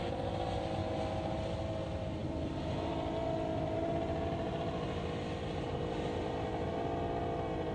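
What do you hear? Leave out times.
Paramotor engine running steadily.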